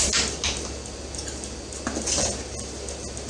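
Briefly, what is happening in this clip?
Kitchen utensils, plates and pans clattering as food is plated and moved: a string of separate sharp knocks and clinks.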